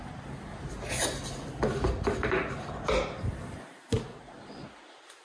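Small wooden number card handled and slotted into a wooden teen board: a few light taps and scrapes of wood on wood, with one sharper knock about four seconds in.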